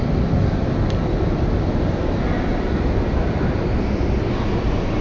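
Steady low rumble inside a CRRC metro train car standing at the platform with its doors open, with a faint click about half a second in.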